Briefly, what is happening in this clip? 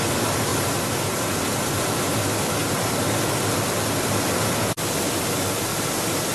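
Plastic recycling and pelletizing line running.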